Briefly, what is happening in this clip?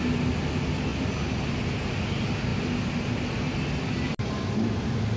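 Dense road traffic at a jammed city intersection: a steady din of car, bus and motorcycle engines.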